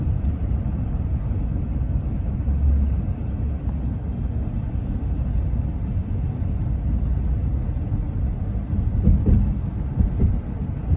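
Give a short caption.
Road noise of a moving car heard from inside the cabin.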